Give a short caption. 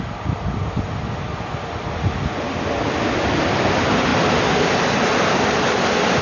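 PKP Intercity EP07 electric locomotive hauling a passenger train past at speed.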